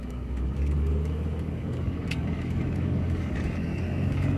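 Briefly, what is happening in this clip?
A car heard from inside the cabin.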